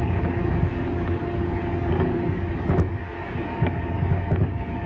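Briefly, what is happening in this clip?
Inside a JR East E231-series electric commuter train running at speed.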